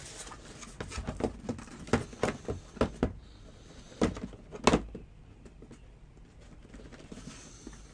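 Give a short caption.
A cardboard case of trading-card boxes being opened and handled: irregular knocks and thuds with rustling and scraping of cardboard.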